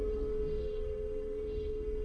In the evening at the Saint-Willibrord church of Wilwerwiltz. In the distance the salarm signal of the closing train way gate, then an approaching train. Then the 19.00 church bells finished by the distant signal horn of the train, a car passing by another train arriving and a boy walking along whistling.
Wilwerwiltz, Kirche, Glocken
Abends bei der Sankt-Willibrord-Kirche in Wilwerwiltz. In der Ferne das Warnsignal der sich schließenden Bahnschranke, dann ein sich nähernder Zug. Dann um 19 Uhr die Kirchenglocken, schließlich das ferne Signal des Zuges. Ein Auto fährt vorbei, ein weiterer Zug kommt an und ein Junge spaziert pfeifend vorbei.
Die Kirche ist Teil des regionalen Kiischpelter Pfarrverbands.
Wilwerwiltz, église, cloches
Le soir à l’église Saint-Willibrord de Wilwerwiltz. On entend dans le lointain le signal d’alerte d’un passage à niveau qui se ferme puis le train qui approche.
4 August, ~14:00